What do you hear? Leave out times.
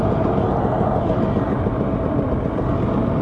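Dirt bike engine heard from the rider's helmet, revving up and down through the gears.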